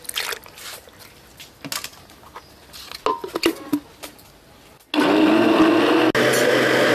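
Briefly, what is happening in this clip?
A few light knocks and clicks on a glass blender jar holding ice and pumpkin.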